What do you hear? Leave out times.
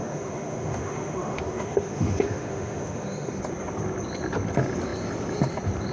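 Steady high-pitched drone of tropical forest insects.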